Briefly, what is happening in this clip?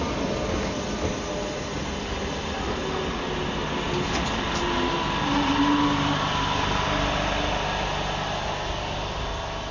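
Renfe Cercanías electric commuter train running in along the platform and slowing to a stop, with the rumble of wheels on the rails and shifting whining tones from the train.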